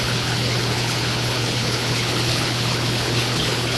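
Steady hiss of circulating aquarium water with a low, even hum from the system's pump.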